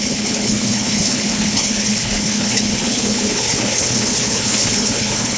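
Sliced onions, tomatoes and peppers sizzling in a frying pan, a steady hiss over a low hum, with a few light clicks. Near the end comes a sharp metal clack as a saucepan lid is handled.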